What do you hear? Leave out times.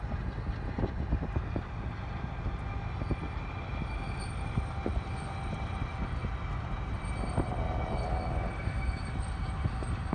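Norfolk Southern diesel locomotives leading a double-stack intermodal train past at a distance: a steady rumble of engines and rolling cars, with wind buffeting the microphone.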